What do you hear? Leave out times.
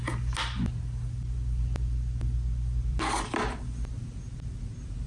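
Handling noises of a wood-grain wireless-charging speaker lamp.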